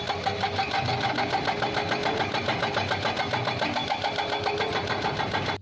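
Hydraulic breaker hammer on a Caterpillar 320D excavator pounding rock in rapid, even blows, roughly nine a second, over the excavator's running engine. It cuts off suddenly near the end.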